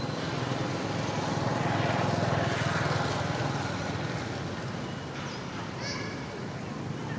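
Steady outdoor background rumble that swells and fades about a third of the way in, with a few short, high chirping calls near the end.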